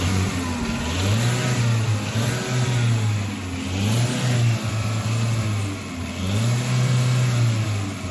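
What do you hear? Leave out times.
Volkswagen Polo Mk5's CGG 1.4-litre four-cylinder petrol engine running and revved in a series of short blips that rise and fall.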